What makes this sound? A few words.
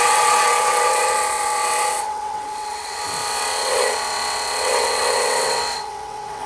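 wood lathe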